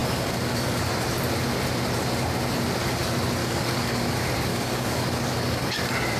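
Steady low machine hum with an even hiss, with one sharp click about five and a half seconds in.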